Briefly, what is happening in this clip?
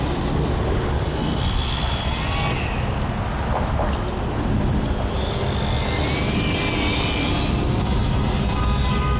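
Steady low rumble of congested road traffic: a line of cars idling and creeping along a viaduct.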